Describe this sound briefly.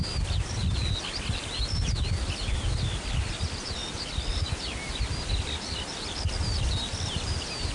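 Many small birds singing and chirping continuously in open countryside.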